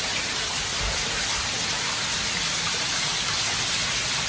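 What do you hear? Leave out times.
Steady, rain-like hiss of water dripping and trickling in a wet mine slope.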